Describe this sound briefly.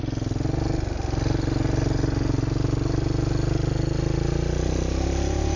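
Four-wheeler (ATV) engine running under way, its pitch rising and falling as the throttle changes.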